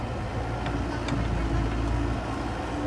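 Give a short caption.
Komatsu excavator's diesel engine running steadily as the machine works in a muddy ditch.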